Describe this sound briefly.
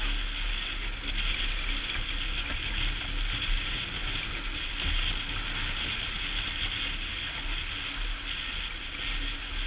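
Strong wind buffeting a GoPro's microphone on a sailboat under way, a steady low rumble, with water rushing and splashing along the hull.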